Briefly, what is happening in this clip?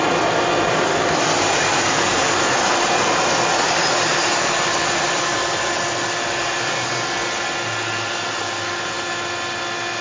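Turbine Otter's GE H80 turboprop engine running steadily, a rush of noise with a steady whine, heard from inside the cockpit.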